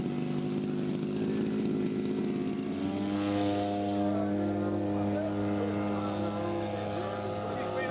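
Engines of large radio-controlled WWI fighter models running steadily. About three seconds in, the sound switches to a different, steadier engine note.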